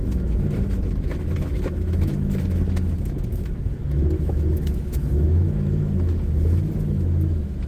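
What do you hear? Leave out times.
A 4WD's engine pulling through a muddy track, its pitch rising and falling several times as the driver works the throttle, heard from inside the cab.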